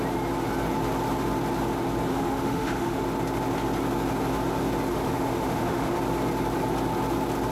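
Tractor-driven Al-Shehbaz wheat thresher running steadily as wheat straw is fed in by hand: a constant, even mechanical drone from the tractor engine and the spinning threshing drum, with no change in speed.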